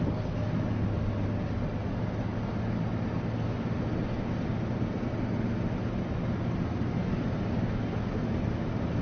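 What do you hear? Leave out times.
Iveco Eurocargo truck driving on a snow-covered road, heard from inside the cab: a steady engine drone with road noise.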